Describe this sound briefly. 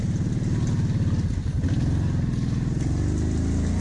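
Kawasaki Brute Force 750 ATV's V-twin engine running under load while driving through a muddy rutted track, its revs rising and falling with the throttle.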